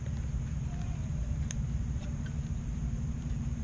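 Light handling noise from small plastic micro-drone parts being fitted together by hand: a few faint clicks and rustles, the sharpest about halfway through, over a steady low hum.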